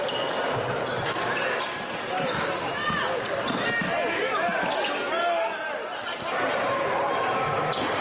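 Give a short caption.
Live game sound in a high school gym: a basketball dribbling and bouncing on the hardwood court, with sneakers squeaking and players and spectators calling out and talking all through, echoing in the large hall.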